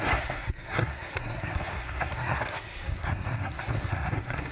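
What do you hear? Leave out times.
Rushing water and wind buffeting the microphone of a board-mounted action camera as a surfboard paddles into and rides a wave through whitewater, with scattered splashes and a deep rumble.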